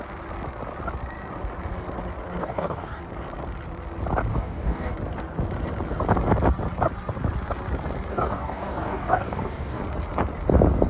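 Wind buffeting the microphone: a steady low rumble broken by irregular louder gusts, the strongest near the middle and about three-quarters of the way through.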